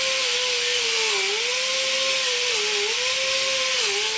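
Small high-speed rotary grinder buffing paint off a body panel down to bare metal to make a ground point. It runs with a steady high whine and hiss, and the pitch sags three times as it is pressed into the metal.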